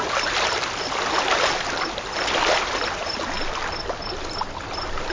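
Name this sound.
water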